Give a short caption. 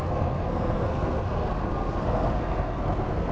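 Steady engine and tyre-on-road noise heard from inside a motorhome's cab cruising at highway speed.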